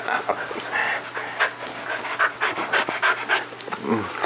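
Shetland sheepdogs playing right at the microphone: panting, with many short, irregular mouth and movement noises.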